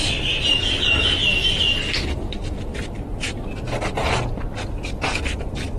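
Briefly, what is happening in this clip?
Plastic toy figures being handled, with scattered small clicks and rubbing.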